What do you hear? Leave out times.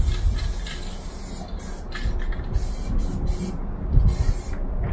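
Aerosol spray paint cans hissing in many short and longer bursts, starting and stopping as paint is sprayed onto a freight wagon's side.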